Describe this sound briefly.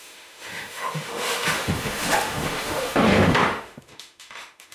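A person in a bulky padded costume topples over onto a rug and knocks a wooden chair over. There is scuffling as they stagger.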